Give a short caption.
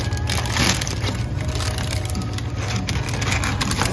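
Brown paper bag crinkling and rustling in irregular crackles as hands open it and reach in for a sandwich wrapped in paper.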